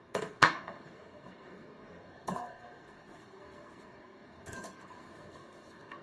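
Frozen strawberries dropped into a stainless steel bowl, making a few sharp clinks, the loudest about half a second in, some leaving a short metallic ring.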